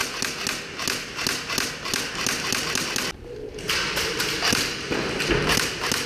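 Airsoft guns firing a rapid run of single shots, sharp pops about three a second, with a brief pause about halfway through.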